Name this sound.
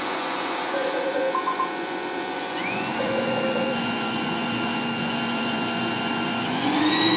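robot vacuum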